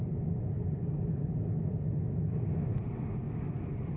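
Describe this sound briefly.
Steady low cabin noise inside an Airbus A350-900 in flight, the hum of engines and airflow.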